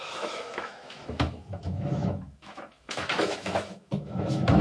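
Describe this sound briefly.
Sheets of paper rustling and being shuffled as they are handled and sorted, in several short spells.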